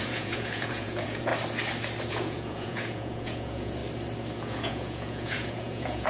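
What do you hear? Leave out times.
Toddlers' hands rubbing and patting flour in a stainless steel plate, with a few sharp clinks of a small metal spoon against the steel.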